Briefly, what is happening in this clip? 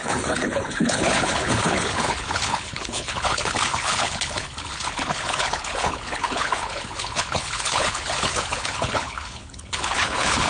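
Dogs wading and playing in a shallow paddling pool: water sloshing and splashing around their legs, with trickles and drips, in uneven splashes that come and go, dipping briefly a few times.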